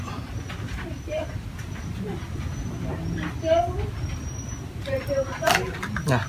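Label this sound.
room ambience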